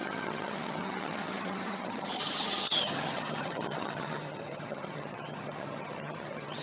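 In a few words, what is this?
train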